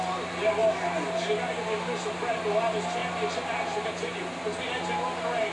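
Wrestling broadcast from a television: indistinct commentary voices throughout, with a steady low hum underneath.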